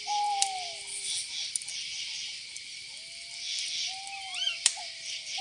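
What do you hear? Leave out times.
Night ambience: a steady, high chorus of chirping insects such as crickets, pulsing throughout. Over it come scattered whistled animal calls that slide in pitch.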